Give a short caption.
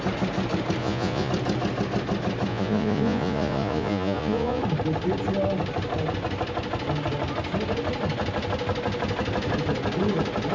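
Engines of vintage tractors running as they drive slowly past, a steady rapid pulsing, with crowd voices underneath.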